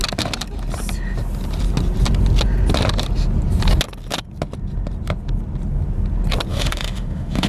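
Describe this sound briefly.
A camera being handled and repositioned inside a car: a run of sharp clicks, knocks and rubbing against clothing.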